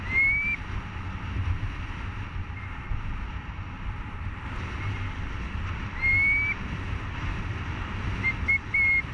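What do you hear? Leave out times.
Wind rushing over the camera and tyres rolling on a dirt trail during a mountain bike descent.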